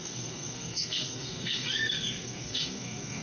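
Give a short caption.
Rainforest ambience: birds giving repeated short arched chirps and a few quick trills, over a steady high-pitched insect drone.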